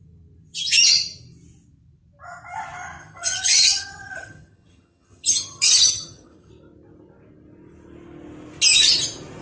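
Caged lovebird giving short, shrill screeching calls, about five in all, spaced a few seconds apart with a quick pair in the middle.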